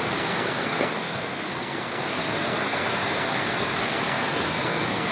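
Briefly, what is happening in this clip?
Waterfall cascading down rock slabs: a steady rush of water.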